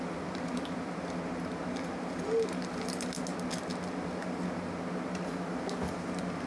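Plastic candy wrapper crinkling in the hands as the packet is opened, with scattered small crackles, over a steady background hum. A brief short tone about two and a half seconds in.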